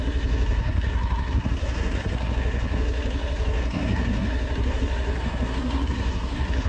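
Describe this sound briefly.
Aprilia Tuareg 660's parallel-twin engine running steadily while the motorcycle is ridden along a dirt trail, with an occasional knock or rattle.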